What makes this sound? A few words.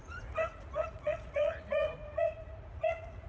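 dog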